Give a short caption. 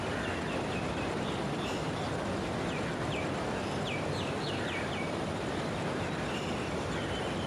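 Night ambience.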